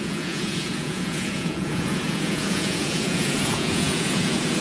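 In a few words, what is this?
tractor engine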